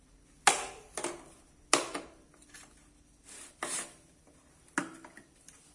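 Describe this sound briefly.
Steel drill bits clicking and knocking against the moulded plastic case of a Bosch 103-piece bit set as they are pulled from and snapped back into their slots: about eight sharp, irregularly spaced clicks.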